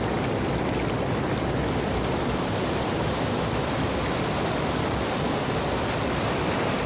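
Muddy river water rushing over and spilling off the edge of a low concrete bridge: a steady, unbroken rushing of flowing and cascading water.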